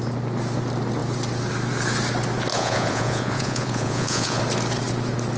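Soft footsteps and clothing rustle over a steady low hum. There are two sharp knocks, the louder a bit under three seconds in and a lighter one just after four seconds.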